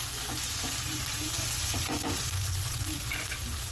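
Chicken drumsticks frying in oil and masala paste in a nonstick pan, a steady sizzle, with a wooden spatula stirring and scraping the pan; a few sharper spatula scrapes stand out, the loudest about halfway through.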